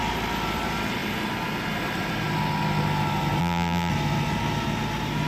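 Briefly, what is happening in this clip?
Iseki compact tractor engine running steadily while driving its front-mounted snowblower through deep snow.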